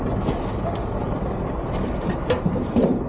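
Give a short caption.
Plastic bags rustling and a few light knocks as things are moved about on a truck's side kitchen-cabinet shelves. Underneath is a steady low engine rumble, like idling trucks.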